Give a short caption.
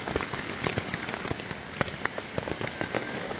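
Heavy rain falling on a tent's fabric, heard from inside the tent, a dense crackle of drops broken by two short cuts.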